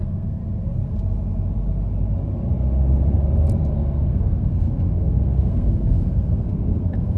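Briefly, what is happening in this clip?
Car driving on a city street, heard from inside the cabin: a steady low rumble of engine and road noise that swells a little now and then.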